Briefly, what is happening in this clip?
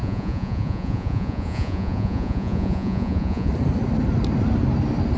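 Diesel engines of harbour tugboats running, a steady low rumble.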